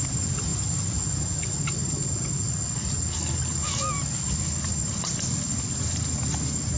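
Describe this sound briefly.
Steady, high-pitched drone of insects in the forest, held at one pitch throughout over a low rumble, with a few short clicks and faint brief chirps.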